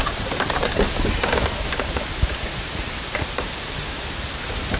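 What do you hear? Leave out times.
Irregular light plastic clicks and small knocks from hands working the clips and wiring connectors on a 2008 Hyundai Santa Fe's front door trim panel while it is being detached.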